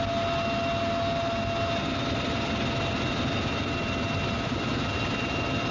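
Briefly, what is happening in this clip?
Helicopter cabin noise with the door open: a steady high whine over rotor and wind rumble.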